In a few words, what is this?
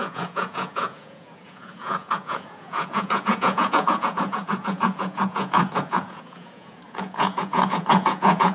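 knife cutting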